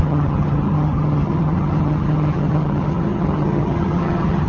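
Car engine heard from inside the cabin, pulling steadily with its note rising slowly as the car gathers speed, over continuous road and tyre noise.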